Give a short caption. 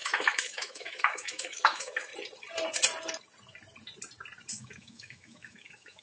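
Sabudana vadas deep-frying in hot oil, a dense crackling sizzle with sharp pops as a perforated metal skimmer turns them.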